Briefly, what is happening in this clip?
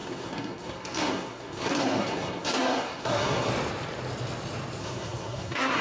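Heavy wheeled test rig rolled across a concrete hangar floor: a low rumble with several loud thuds and knocks.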